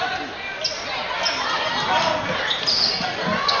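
Crowd noise in a packed school gym, with many voices and a rowdy student section, over a basketball being dribbled on the hardwood court. There are a few short high squeaks.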